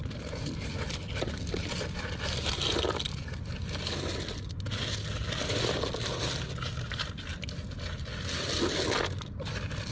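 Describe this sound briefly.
Hands scooping and shifting loose landscape gravel and rocks: stones crunching, scraping and clicking against each other in irregular bursts.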